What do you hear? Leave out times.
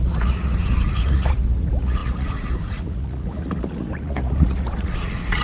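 Wind buffeting the microphone over water splashing against a kayak's hull.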